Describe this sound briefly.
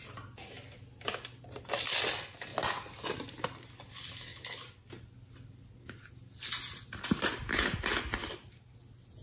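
Sequins and confetti rattling in a plastic container as it is shaken and tipped out onto slime.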